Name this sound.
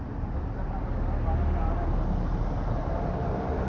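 road traffic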